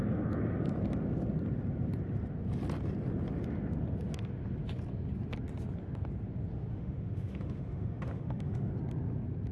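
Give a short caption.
Steady low outdoor rumble that slowly fades, with scattered light clicks and knocks close to the microphone.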